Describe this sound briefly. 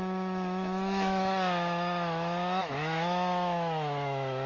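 Two-stroke chainsaw at full throttle cutting into the trunk of a standing pine, its pitch sagging and recovering as the chain takes the load.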